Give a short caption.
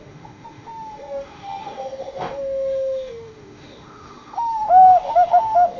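Zebra dove (perkutut, bangkok contest line) cooing.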